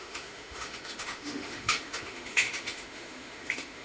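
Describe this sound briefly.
Monkeys clambering about a wooden and wire-mesh cage: scattered knocks, taps and rattles.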